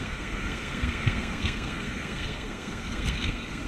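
Wind buffeting an action camera's microphone over rushing water and spray as an inflatable banana boat is towed at speed across the sea; a steady, rumbling rush.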